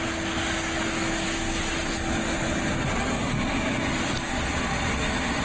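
Shop vacuum running steadily, its hose nozzle sucking up the plastic chips left by routing an opening in an LED sign panel.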